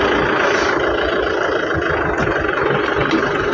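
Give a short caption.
Steady engine and road noise heard from inside an ambulance van's cab while it is being driven.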